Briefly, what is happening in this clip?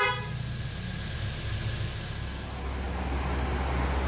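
A pair of aftermarket Hella Midnight Black snail horns (a high and a low horn) on a Suzuki Splash, sounding four short blasts as a test after fitting, the last two in quick succession.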